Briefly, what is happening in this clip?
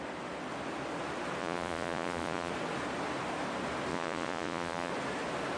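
Steady, even rushing noise with no pitch or rhythm, starting a moment in after a brief silence.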